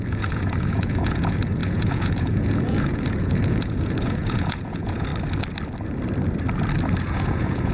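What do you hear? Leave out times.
Mountain bike riding over a dirt forest trail, its knobby tyres rumbling on the ground and the bike rattling over bumps, with wind buffeting the microphone of the handlebar-mounted camera.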